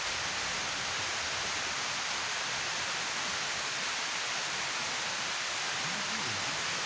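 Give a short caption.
Water rushing steadily down a weir spillway into the channel below: a constant, even hiss of falling water.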